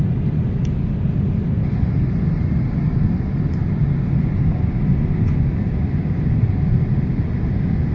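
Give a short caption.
Steady cabin roar of a Boeing 787-8 airliner in flight, a deep even rush of engine and airflow noise, with a few faint ticks.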